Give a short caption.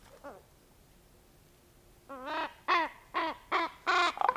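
A crow-family bird calling.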